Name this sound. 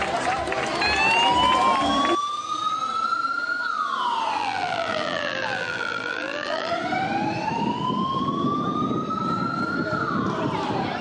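siren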